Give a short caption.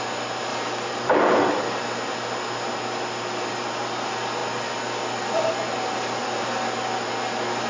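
Wood-Mizer LT50 band sawmill running through a long cut with its dust collection going: a steady machine rush with a few faint steady tones.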